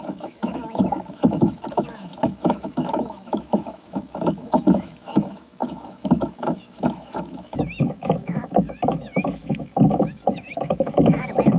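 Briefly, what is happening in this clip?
A sit-on-top kayak being paddled with a double-bladed paddle: water splashing from the strokes and slapping against the hull in many short, irregular knocks. Faint voices of swimmers come through now and then.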